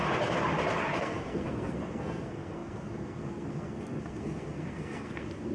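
A steady, noisy outdoor rumble with no clear tone. It is loudest for about the first second and then settles to a lower, even level.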